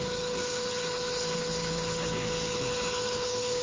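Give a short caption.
Handheld electric air blower running with a steady whine and rush of air, blowing toner off a photocopier drum cleaning blade.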